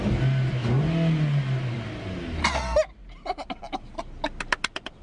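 Suzuki Swift's engine revved from inside the cabin, fitted with a Pipercross performance air filter, with loud intake noise. The pitch rises for about a second, falls back and cuts off about three seconds in. A man then laughs in short, quick gasps.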